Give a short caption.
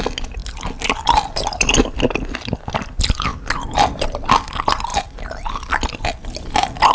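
Close-miked biting and chewing of grilled daechang (beef large intestine): a dense run of crisp crunches and crackles mixed with wet chewing.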